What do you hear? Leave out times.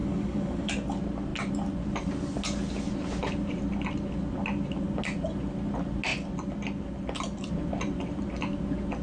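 A person chewing food close to the microphone: moist mouth clicks and smacks at irregular intervals, over a faint steady hum.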